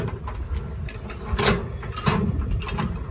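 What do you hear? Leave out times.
Semi-trailer landing-gear crank handle being unhooked and turned: a string of irregular metal clanks and ratcheting clicks over a low steady rumble.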